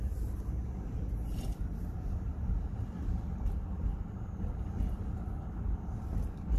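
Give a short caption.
Pickup truck heard from inside the cab as it drives slowly.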